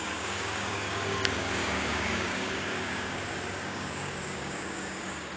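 Steady low hum and hiss of background noise, with a short sharp click about one and a half seconds in.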